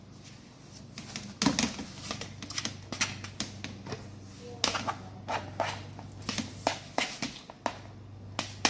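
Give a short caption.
Dumplings being tipped and scraped from a bowl into a pot of soup: irregular light taps and clicks, a few sharper ones, over a low steady hum.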